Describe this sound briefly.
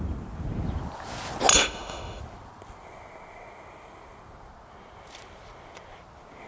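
Two golf shots with Stix clubs, each a single sharp crack of the clubhead striking the ball.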